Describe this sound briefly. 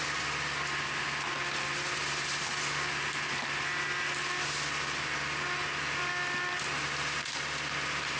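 Caterpillar 307 mini excavator's diesel engine running steadily under hydraulic load while its bucket pushes into a tree.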